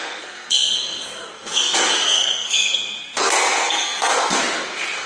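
Squash rally: the ball cracks sharply off rackets and the court walls at irregular intervals, with high-pitched shoe squeaks on the wooden floor between the hits.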